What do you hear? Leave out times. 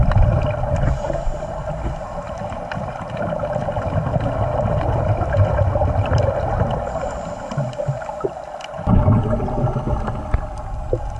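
Underwater sound picked up by a submerged camera: a steady muffled hum and low rumble, with scattered faint clicks and crackles.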